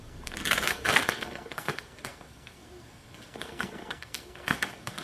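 Plastic snack bag of corn puffs crinkling as it is handled and turned over: a burst of crackling about half a second in, scattered clicks, then a second bout of crinkling near the end.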